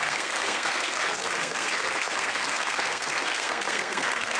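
Loud applause: a small group clapping their hands together steadily.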